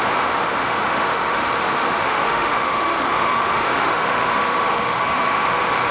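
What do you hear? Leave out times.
Old circular sawmill running steadily with no log in the cut: a constant machine drone with a steady high whine on top.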